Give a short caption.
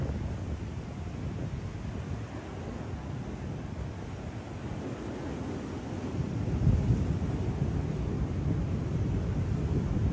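Steady rushing noise, heaviest in the low end.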